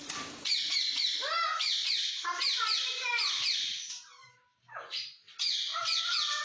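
A short burst of wing flapping as a parrot takes off, then an Indian ringneck parrot's loud, harsh screeching calls, several a second, each falling in pitch, with a brief lull just past the middle.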